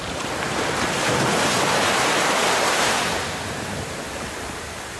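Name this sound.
ocean waves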